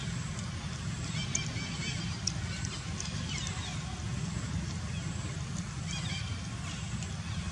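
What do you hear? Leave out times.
Outdoor ambience.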